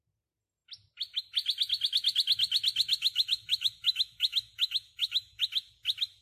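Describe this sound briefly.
Caged decoy bulbul calling.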